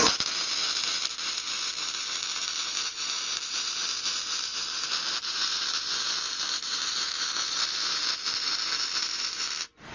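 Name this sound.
welder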